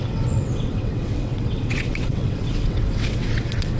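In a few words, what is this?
ambience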